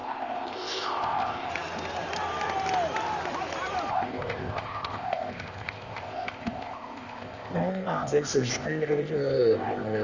mainz: stadion am bruchweg - the city, the country & me: football stadium of fsv mainz 05, south stands
the last minutes of the match, hamburger sv scores a goal an wins 1-0 over mainz 05, the fans of mainz 05 call the scorer an asshole and the referee a cheat
the city, the country & me: october 16, 2010
Mainz, Deutschland